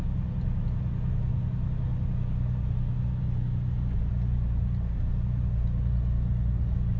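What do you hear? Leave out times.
Cab of a Freightliner 122SD dump truck on the move: the diesel engine drones steadily, with road noise, heard from inside the cab.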